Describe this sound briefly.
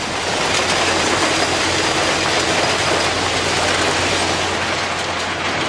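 Plasser & Theurer BDS 2000 E³ ballast machine working on the track.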